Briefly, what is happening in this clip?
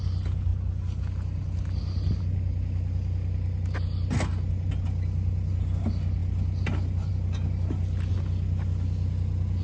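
Avant 528 compact loader's diesel engine running steadily at a low, even pitch, with a few brief knocks and clunks.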